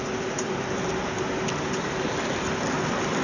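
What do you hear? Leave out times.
Tram standing at a stop with its doors open: steady road traffic and street noise over a low steady hum, growing louder.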